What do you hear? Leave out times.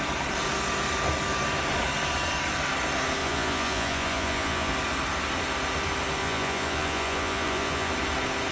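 Roomba robot vacuum running, heard from a phone riding on top of it: a steady whir from its motor and brushes with several steady tones, and a few brief knocks.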